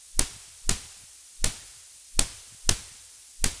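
Blue noise from an SSF Quantum Rainbow 2 noise module, struck through the short-decay channel of a low pass gate. It gives six short, sharp, very bright hi-hat-type hits in an uneven rhythm.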